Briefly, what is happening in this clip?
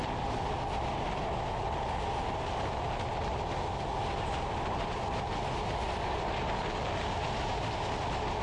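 Sundarban Express passenger train running steadily on an elevated rail line, heard from an open carriage doorway, with wind rushing over the microphone and faint wheel clatter.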